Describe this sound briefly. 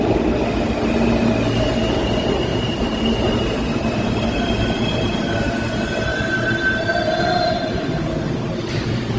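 New York City subway train running on steel rails, a steady rumble.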